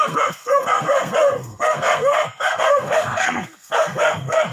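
Dog barking in quick runs of about three barks a second, with short breaks between runs. It is the steady barking of a dog holding a cornered monitor lizard at bay.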